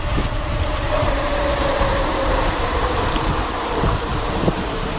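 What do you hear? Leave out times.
Wind buffeting the camera's microphone as a bicycle descends a paved road at speed.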